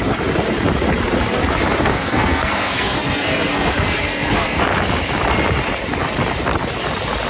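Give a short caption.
Dump truck's diesel engine running as the raised bed tips, with a load of dirt and rocks sliding out and rumbling onto the pile.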